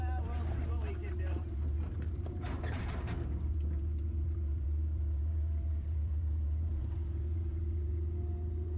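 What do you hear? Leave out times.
An old Kobelco excavator heard from inside the cab: its diesel engine drones steadily under load while a hydraulic whine comes and goes as the boom and bucket move. The bucket clanks and scrapes in broken concrete rubble.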